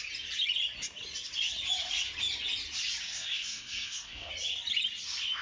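Several budgerigars chattering together: a continuous, busy mix of quick high chirps, warbles and short squawks.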